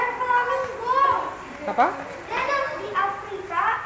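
Children's high-pitched voices talking and calling out, with no words clear enough to follow, and one quick rising call about two seconds in.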